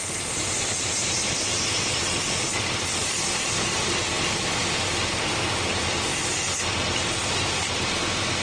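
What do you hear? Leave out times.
Purpose-built last-making belt sanding machine running.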